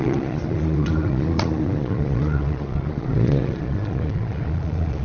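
A steady low engine drone from a distant motor, with a couple of sharp clicks a second or so in.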